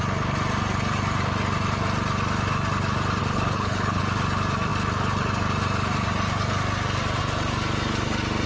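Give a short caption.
Small single-cylinder gasoline engine running steadily under load, belt-driving a meat grinder that is mincing fish and feed pellets into paste.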